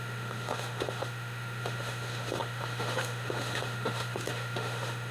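Fluffy shaving-cream slime being kneaded and squeezed by hand in a plastic tub: irregular small squishes, crackles and clicks, over a steady low hum.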